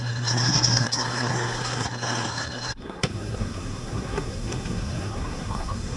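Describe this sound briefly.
Metal lathe running and turning an aluminium gas-cap part: a steady motor hum.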